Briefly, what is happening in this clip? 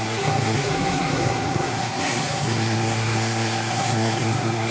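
Barracuda MFU 40/50 E mobile foam unit running steadily with a low hum, while foam hisses from the hose nozzle. The hiss swells and drops back several times as the nozzle is opened and closed.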